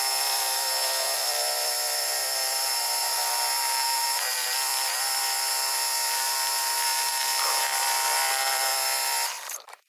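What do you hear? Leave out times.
Multi-needle embroidery machine stitching a design into a beanie, played sped up as a dense, steady, high whir.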